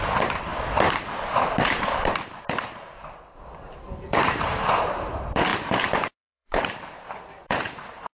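Submachine guns firing single shots on an outdoor firing line: about ten sharp cracks at irregular spacing, from more than one shooter, with a background murmur between them.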